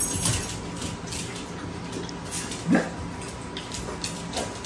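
Dogs' claws clicking and skittering on a wooden floor as they play, with a single short, loud bark about three seconds in.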